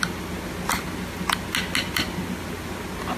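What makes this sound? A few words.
multimeter probes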